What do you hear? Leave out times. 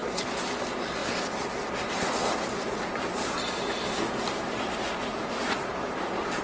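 Rustling and rubbing of a figure skate boot being turned over in the hands, with a few light knocks, over a steady background hiss.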